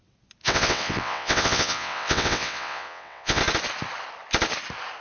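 MK760 9mm open-bolt submachine gun firing on full auto in five short bursts about a second apart, each a fast run of shots with a short echo after it.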